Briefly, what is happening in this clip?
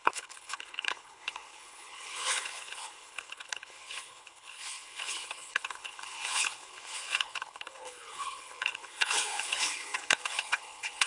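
Kitchen knife cutting raw chicken on a plastic cutting board: irregular knocks and scrapes of the blade against the board as the meat is sliced into pieces.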